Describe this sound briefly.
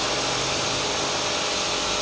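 Kärcher K5 Premium Home electric pressure washer running steadily, its motor and pump holding several steady tones under the hiss of the high-pressure water jet spraying the metal railing.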